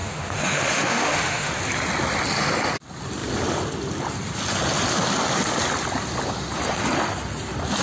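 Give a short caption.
Small waves washing in on a sandy shore.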